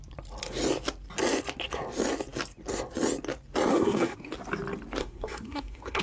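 Close-miked slurping and chewing of long strands of green onion kimchi (pa-kimchi): a run of noisy slurps drawing the strands into the mouth, loudest about four seconds in, then quieter chewing clicks.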